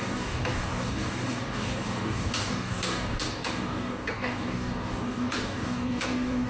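Sharp metallic clicks, a dozen or so at uneven intervals, from a hand wrench being worked on the chassis brace bolts, over a steady low workshop hum.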